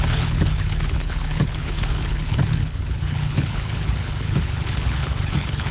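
Heavy rain pelting down on glass: a dense, steady hiss over a low rumble, with a soft knock about once a second.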